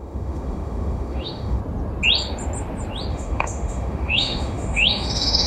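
Wild songbirds singing: short upslurred whistled notes repeated roughly every second, with fainter high chips, and a long trill that starts about five seconds in. A single sharp tick sounds about halfway through, over a faint low rumble.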